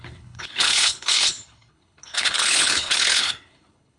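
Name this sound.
impact wrench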